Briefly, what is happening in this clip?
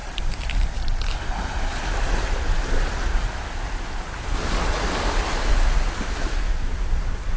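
Black Sea waves breaking and washing up on the beach.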